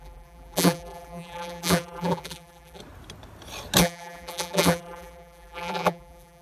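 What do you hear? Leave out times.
Sharp metallic clinks and knocks from a long-handled steel hand tool worked against a fir plank, about twenty at uneven intervals, each ringing briefly.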